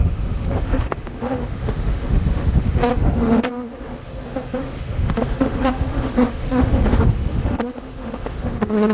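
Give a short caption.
Honey bees buzzing as they fly close past the microphone, the buzz swelling and fading again and again, over a steady low rumble and a few light clicks.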